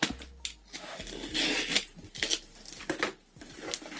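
Small cardboard box being opened by hand: tearing and crinkling of packaging, with scattered sharp clicks and knocks as it is handled.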